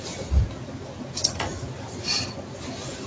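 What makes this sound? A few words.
computer click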